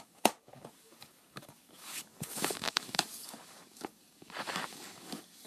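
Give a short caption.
Plastic DVD cases being handled and shuffled: scattered clicks and knocks with stretches of rustling.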